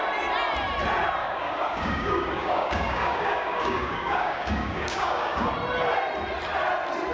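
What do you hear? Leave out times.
Step team performing: loud shouted voices and crowd yelling over sharp stomps and claps.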